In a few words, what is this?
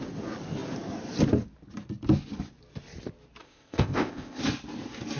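plastic wrap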